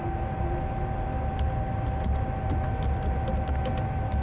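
Computer keyboard keys being typed as a password is entered: a quick run of light clicks starting about one and a half seconds in, over a steady faint background hum.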